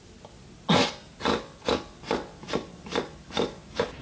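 A person's mock sobbing: seven short breathy gasps, about two a second, the first loudest and the rest weaker.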